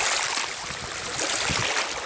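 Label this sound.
waves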